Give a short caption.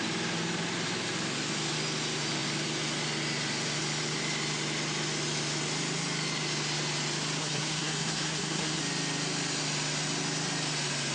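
Wood-Mizer LT15 band sawmill running steadily, a low machine note under a dense hiss.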